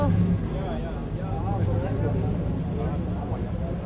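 Background voices of people talking over the steady low hum of an idling engine.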